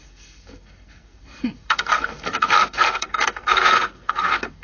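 Small plastic toy pieces being handled, making a quick run of scratchy rubbing and scraping sounds that starts about two seconds in.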